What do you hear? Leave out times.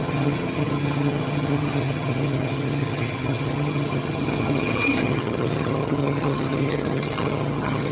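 Bench drill press with its repaired electric motor running, giving a steady hum while the bit is fed down into a workpiece in a vise.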